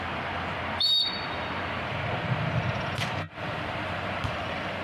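A referee's whistle blown once in a short, high blast about a second in, over steady outdoor background noise, with a couple of sharp knocks later on.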